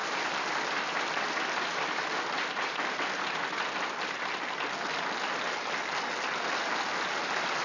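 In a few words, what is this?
applause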